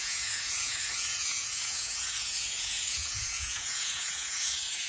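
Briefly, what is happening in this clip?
Loud, steady hiss of a pressurized jet from a detailing tool.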